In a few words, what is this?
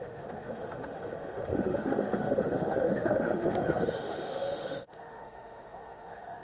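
scuba bubbles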